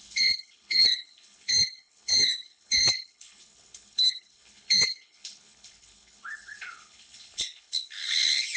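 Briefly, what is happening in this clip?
Black-headed caiques calling excitedly.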